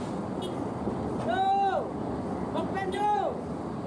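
Cars, an SUV and a minibus running on a steep hairpin road, a steady traffic sound. Two short pitched calls rise and fall over it, one about one and a half seconds in and another about three seconds in.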